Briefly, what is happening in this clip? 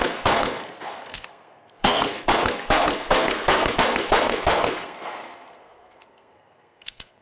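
Pistol shots fired in rapid strings during a practical-shooting stage.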